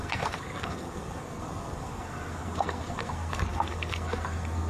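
A hooked largemouth bass splashing at the water's surface beside a kayak as it is brought in: sharp splashes and knocks, one near the start and a cluster about three to four seconds in, over a steady low hum.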